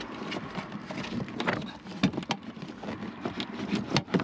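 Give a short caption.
Handling noise from a trailer wiring harness being pushed and tucked behind a plastic trim panel: irregular clicks, knocks and rustling.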